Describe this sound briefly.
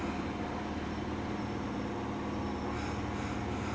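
Interior of a Fukuoka City Subway 1000N-series car: a steady hum and whine of its electrical equipment with several level tones.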